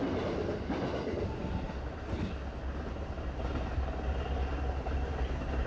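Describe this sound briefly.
Electric passenger train passing through a station at speed without stopping: steady rumble of the cars with wheels clattering over the rail joints.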